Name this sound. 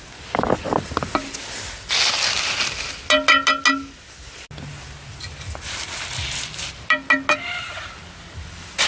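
metal tapping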